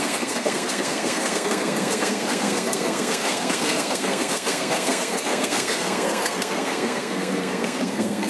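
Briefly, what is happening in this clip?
Running noise of a moving passenger train, heard from an open coach door: wheels clattering over rail joints and points.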